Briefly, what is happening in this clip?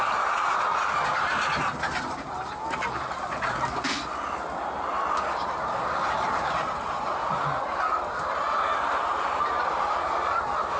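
A large flock of laying hens clucking together in a continuous, massed chatter.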